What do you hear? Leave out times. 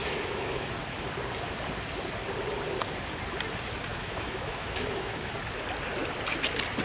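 A knife scraping the scalded scaly skin of a crocodile on a rack of sticks.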